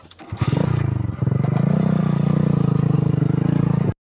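Small commuter motorcycle carrying two riders revving up and pulling away about half a second in. Its engine note dips briefly about one and a half seconds in, then runs on steadily under load.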